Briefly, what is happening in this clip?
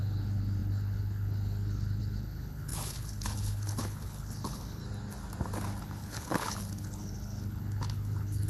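Hands digging through loose potting soil in a container and handling harvested sweet potatoes: soil crunching and rustling with scattered sharper clicks.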